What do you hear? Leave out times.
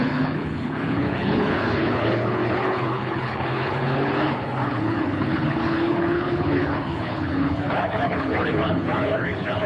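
Dirt-track late model race cars' V8 engines running as the field circles the oval, several engines at once, their pitch rising and falling as they pass and work the throttle.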